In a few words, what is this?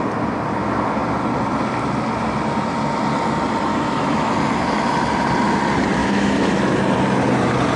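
vehicle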